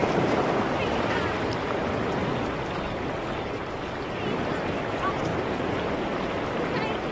磯崎村, Fengbin Township - Small pier
Small pier, Sound of the waves, Very Hot weather
Zoom H2n MS+XY
Fengbin Township, 花東海岸公路, 28 August 2014